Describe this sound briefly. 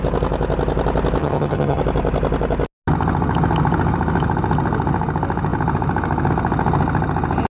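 Borehole drilling rig's engine running steadily under load while boring, in three stretches joined by abrupt cuts.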